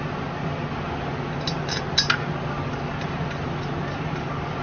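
A few light metallic clinks close together about two seconds in: head bolts being set into the cylinder head of a Kohler single-cylinder engine. Under them runs a steady low hum.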